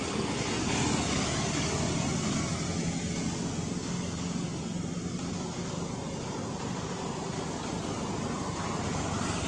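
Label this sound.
traffic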